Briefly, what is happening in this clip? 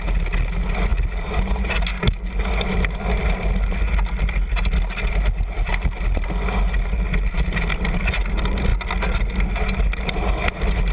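Downhill mountain bike running fast over a rough dirt trail, heard from low on the fork: a steady rumble of wind and tyre-on-dirt noise with the bike's chatter. Sharp knocks from hits on the trail come through.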